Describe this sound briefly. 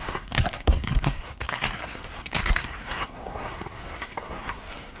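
Blocks of gym chalk crunching and crumbling as bare hands break and squeeze them, a dense crackle of grit.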